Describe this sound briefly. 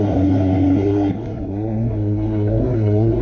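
ATV engine running under changing throttle, its pitch wavering up and down over a heavy low rumble.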